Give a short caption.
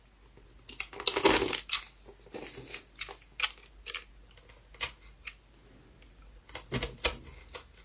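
Plastic stretch wrap crinkling and packing tape being cut and torn as a wrapped parcel is handled and opened, in irregular bursts of rustles and crackles.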